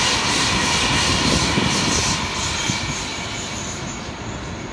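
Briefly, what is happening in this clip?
Suburban electric multiple-unit train running in along the platform, its traction motors whining and falling in pitch as it brakes, over a steady rumble of wheels on rail.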